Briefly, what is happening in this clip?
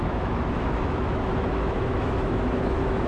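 Steady road and traffic noise from a car driving along a busy city boulevard: a low rumble of tyres and engines, with faint engine hums from nearby vehicles.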